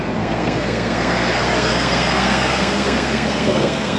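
A truck passing close by a cyclist on the road: a steady engine hum under loud tyre and wind rush. The low hum drops away about three and a half seconds in as the truck pulls ahead.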